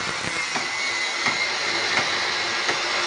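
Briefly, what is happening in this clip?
Handheld angle grinder with a cut-off disc cutting through a square steel tube, running steadily under load with a high grinding noise.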